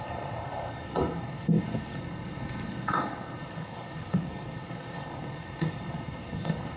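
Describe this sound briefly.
Insects droning in one steady high tone, with about a dozen sharp knocks and clinks of dishes and a serving spoon on a table scattered through it.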